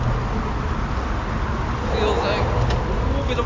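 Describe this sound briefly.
Steady wind rumble and rushing water on the microphone of a small boat.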